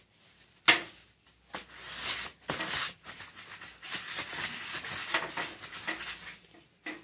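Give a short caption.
Knocks and rustling of things being handled.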